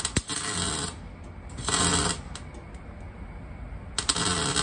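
Electric arc welding on steel: three short bursts of arc crackle, about a second or less each, as a steel patch plate is tacked and stitch-welded in place.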